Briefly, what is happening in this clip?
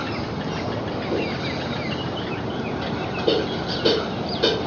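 Birds chirping and calling over faint rural background noise.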